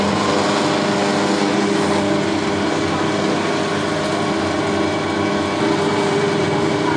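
Steady motor hum of a powered potter's wheel spinning while a clay bowl is shaped and trimmed on it.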